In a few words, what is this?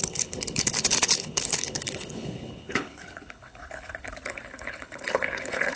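water pouring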